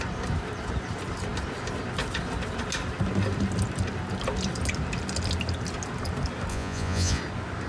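Engine oil draining from a Kawasaki Mule Pro FXT's drain plug hole into a drain pan, a faint dripping, running liquid. Scattered light clicks run through it, with a sharper tick about two and a half seconds in.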